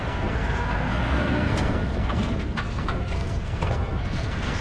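Safari jeep driving along a dirt track, heard from inside its open-sided cabin: a steady engine and road rumble with scattered short knocks and rattles from the body.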